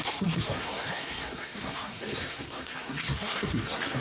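A Shih Tzu making short play noises as it worries a plush toy, with a few knocks and scuffles from the play.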